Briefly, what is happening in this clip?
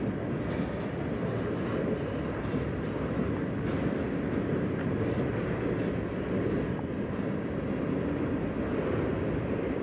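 Freight cars of a CN manifest train rolling past: steel wheels running on the rails in a steady rumble.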